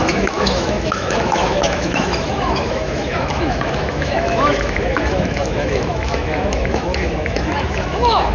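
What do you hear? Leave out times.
Pickleball rally: paddles striking a hard plastic pickleball in a quick series of sharp pocks.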